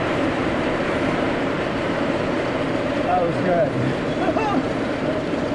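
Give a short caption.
Steady murmur of indistinct voices with no clear words.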